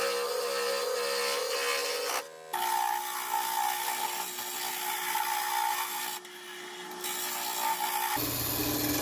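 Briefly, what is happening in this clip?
Sanding sponge rubbing over a primed sheet-metal toy-piano panel by hand, a rough rasping stroke with two short breaks.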